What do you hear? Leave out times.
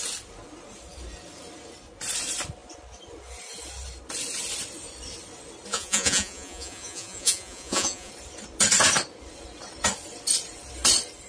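Arc welder tack-welding joints on a square steel tube go-kart frame: about a dozen short hissing bursts of welding.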